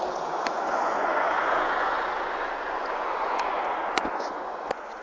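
Volánbusz coach driving close past, the noise of its engine and tyres swelling and then fading as it goes by. A few sharp clicks come near the end.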